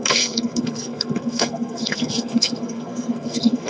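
Pokémon trading cards being shuffled and slid against one another in the hand: faint, irregular soft rustles and small ticks, with one sharper click about one and a half seconds in.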